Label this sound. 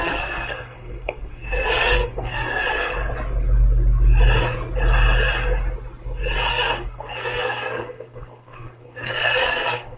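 breathing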